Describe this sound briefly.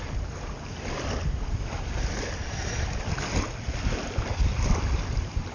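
Long-handled perforated metal sand scoop (Xtreme Scoop) digging and sloshing through wet sand under shallow surf water, with scattered splashes.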